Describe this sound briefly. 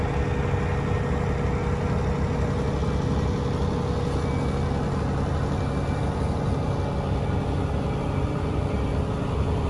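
Heavy diesel tractor engine running steadily at idle.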